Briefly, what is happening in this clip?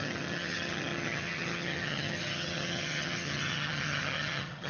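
Enduro dirt bikes riding past one after another, their engines revving up and down in pitch through the gears.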